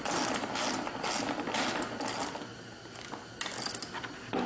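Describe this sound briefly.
Socket ratchet clicking rapidly as it backs out a 10 mm seat bolt on a Honda CR500.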